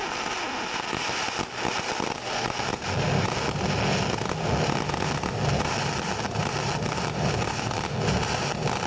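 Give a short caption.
MIG welding arc on carbon steel, 0.035-inch hard wire shielded with pure argon at about 28 volts: a few starting clicks.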